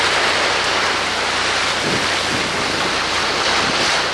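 Steady rush of wind and breaking waves on a rough, whitecapped sea, with wind buffeting the microphone.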